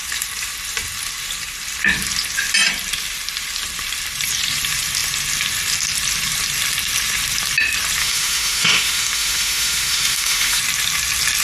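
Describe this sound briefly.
Boiled shredded chicken frying with onions and garlic in a granite-coated nonstick pan.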